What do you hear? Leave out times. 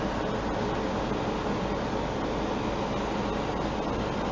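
Steady cabin noise inside a parked Kia Sorento: the engine idling and the ventilation fan blowing.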